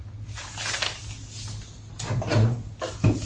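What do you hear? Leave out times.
Sheets of paper rustling and crinkling as they are handled and smoothed flat on a cloth-covered table, in several short bursts.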